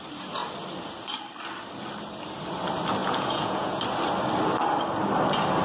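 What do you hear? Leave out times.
Masala-coated peanuts deep-frying in hot oil in a steel kadai.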